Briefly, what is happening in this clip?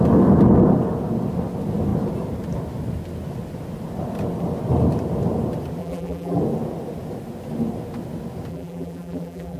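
Thunder rolling during a thunderstorm, with rain falling.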